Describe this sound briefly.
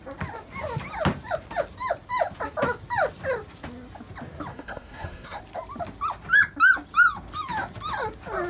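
A litter of one-month-old doodle puppies whining and yipping almost without pause: many short, high calls that bend in pitch.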